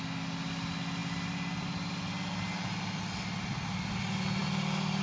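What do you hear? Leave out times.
2004.5 Chevrolet Duramax LLY 6.6-litre V8 turbodiesel, with intake and turbo-back exhaust, pulling under load on a chassis dyno. Its engine note climbs slowly in pitch and grows steadily louder.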